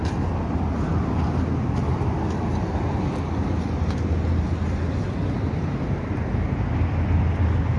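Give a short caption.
Steady outdoor street ambience: a low rumble under a faint hiss, with a few light ticks.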